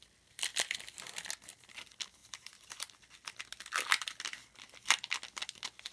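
The wrapper of a 2014 Topps Football card pack crinkling and tearing as it is pulled open by hand, in irregular crackles with a short lull just after the start.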